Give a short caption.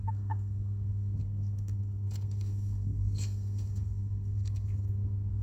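Chickens in a coop pecking and scratching: scattered light taps and clicks.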